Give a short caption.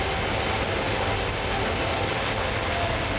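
Fireworks fountains going off together in a continuous, steady rushing roar, with held tones over it and no separate bangs standing out.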